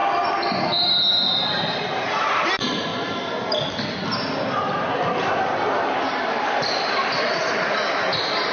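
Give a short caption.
Live basketball game sound in a gymnasium: a basketball bouncing on the hardwood floor amid indistinct shouting voices, echoing in the large hall.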